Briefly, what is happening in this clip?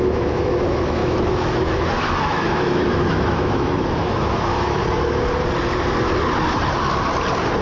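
Indoor racing go-kart running at speed, heard onboard, its motor note rising and falling a little through the lap, with brief tyre squeals in places.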